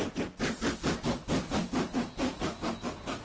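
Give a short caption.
Steam locomotive pulling away, its exhaust chuffing in an even rhythm that quickens as the train gathers speed, heard from the carriages behind.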